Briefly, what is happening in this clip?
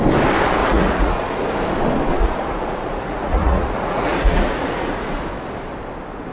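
North Sea surf breaking and washing up the beach.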